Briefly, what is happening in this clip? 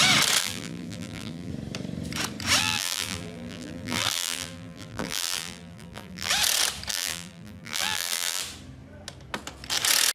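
Handheld cordless power driver running bolts into the front plate of a truck engine block, in about eight short bursts, some rising in pitch as the motor spins up.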